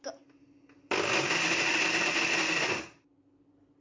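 Electric mixer grinder with a steel jar running in one burst of about two seconds. It starts about a second in and stops near three seconds, grinding biscuit powder and milk into cake batter.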